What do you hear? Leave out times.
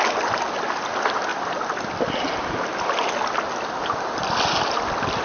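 Small waves washing and lapping against shoreline rocks: a steady wash with scattered small splashes.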